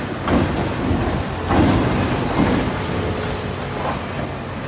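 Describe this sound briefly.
Large Caterpillar mining excavator with its diesel engine running steadily.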